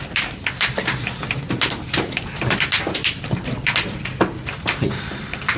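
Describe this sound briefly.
Yu-Gi-Oh cards being handled and put down on the playmats: a run of irregular, sharp clicks and taps.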